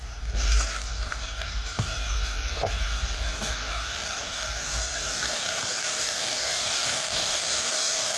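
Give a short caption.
Salt pork and salt beef frying in fat in a pan.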